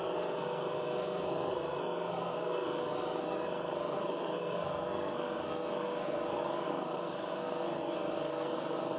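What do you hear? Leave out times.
Steady electric-motor drone of the MD-523 bogie lifting jacks' drive running, several steady tones over an even mechanical hum.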